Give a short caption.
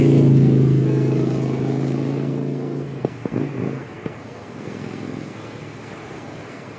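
A motor vehicle passing close by.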